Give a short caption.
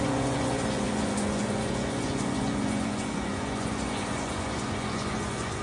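Shower water running with a steady hiss in a small tiled shower stall.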